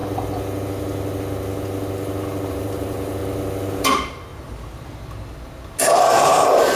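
Carimali Gusto automatic coffee machine humming steadily as its pump pushes espresso into the glass. About four seconds in, a click is heard and the hum stops. Two seconds later a loud steam hiss starts as the machine begins dispensing hot, frothed milk.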